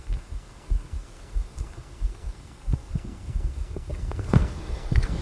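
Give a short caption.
Irregular soft low thuds and faint clicks from someone writing on a whiteboard with a marker and moving about.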